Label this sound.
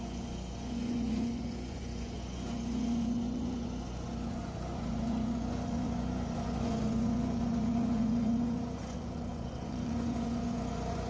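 leaf vacuum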